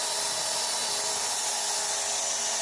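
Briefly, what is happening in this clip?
Band sawmill sawing an oak log, running with a steady high hiss.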